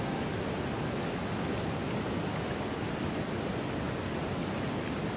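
Waterfall: a steady rush of water falling over rock, which stops abruptly just before the end.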